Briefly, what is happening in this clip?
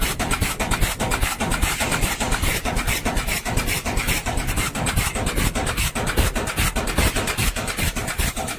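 Aerosol can top dome and cone production machinery running, with the tinplate sheet feeder and press making a fast, even clatter over a steady hiss.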